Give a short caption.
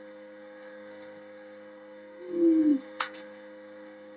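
Steady electrical hum made of several tones, with faint small clicks of handling.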